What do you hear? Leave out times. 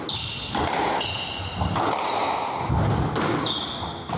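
Squash rally: the ball being hit by rackets and smacking off the court walls and floor in quick succession, with frequent short squeaks of players' shoes on the wooden floor and a few heavier thuds.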